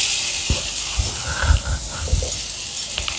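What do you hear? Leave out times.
Urad dal bhalle deep-frying in hot oil in a kadhai.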